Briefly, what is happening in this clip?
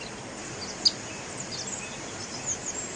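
A shallow mountain stream running over rocks gives a steady hiss.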